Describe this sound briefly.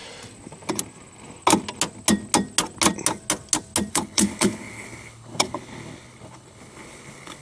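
Hand tools working at a truck's fuel line fitting.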